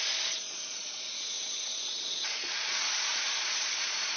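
Electric heat gun running, its fan blowing a steady hiss of hot air with a faint steady motor whine, aimed at a car badge to soften the adhesive.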